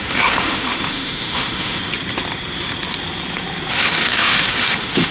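Footsteps crunching and rustling through dry fallen leaves, sparse and faint at first, then a steady run of louder crunching steps from about three and a half seconds in.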